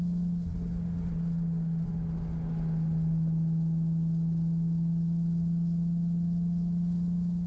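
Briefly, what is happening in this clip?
Cabin sound of a 2004 Nissan 350Z's VQ35DE V6, fitted with an aftermarket exhaust (Motordyne ART pipes, Z1 muffler), droning steadily at a constant cruise. The drone is one strong, even tone that holds the same pitch, with road rumble underneath, and the level dips slightly a few times.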